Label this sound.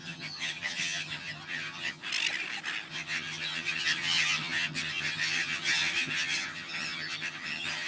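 gull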